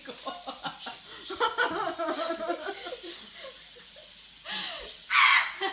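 People laughing and chuckling, with bits of chatter, and a short, loud, high-pitched squeal a little over five seconds in.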